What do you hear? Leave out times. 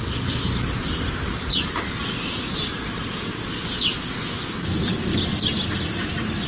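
Small songbirds chirping and twittering again and again over a faint outdoor background.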